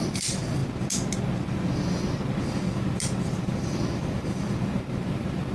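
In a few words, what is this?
folding knife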